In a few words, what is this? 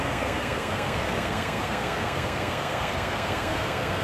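waterfall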